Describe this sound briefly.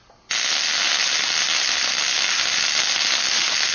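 Ruhmkorff induction coil discharging a continuous stream of high-voltage sparks across its spark gap, the sparks creeping over the surface of a glass plate between the brass electrodes.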